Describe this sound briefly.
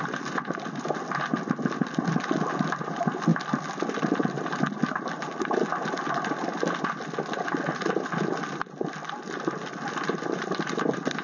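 Underwater crackling near the sea floor: a dense, steady stream of fine clicks and ticks, which the diver attributes to small rocks rolling across the bottom with the current and tide.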